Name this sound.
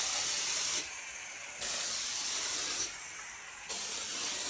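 steam mop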